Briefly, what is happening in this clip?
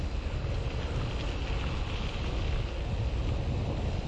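Wind buffeting the microphone over the rumble of mountain-bike tyres on a dirt road while riding.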